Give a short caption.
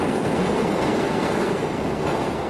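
KA Sawunggalih passenger train crossing a steel truss railway bridge: a loud, steady rumble of the coaches' wheels on the rails with some clickety-clack.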